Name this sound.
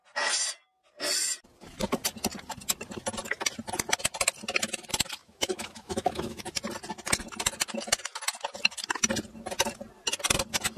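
hatchet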